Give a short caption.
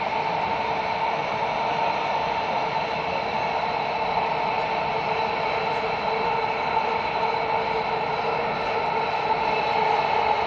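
Delhi Metro train running, heard from inside the coach: steady whine from the traction motors over the rumble of wheels on rail.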